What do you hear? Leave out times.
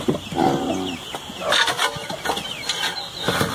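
Irregular knocks and scrapes of a plastic bucket packed with damp earth being handled, turned over onto a tile board and lifted off the moulded earth mound. Clucking calls sound here and there.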